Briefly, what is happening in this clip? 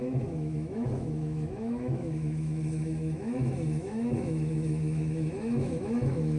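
A high-performance car engine runs at a steady fast idle and is revved in repeated short blips, each one rising and falling in pitch.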